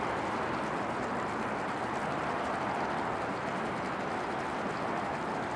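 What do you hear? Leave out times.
Steady city ambience: an even hiss of distant traffic, unchanging throughout.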